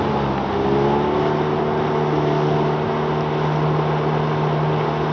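Boat motor running steadily with a constant hum, its pitch rising slightly about a second in, over a steady hiss of water and wind.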